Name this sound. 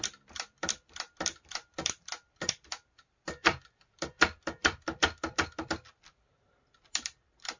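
clicking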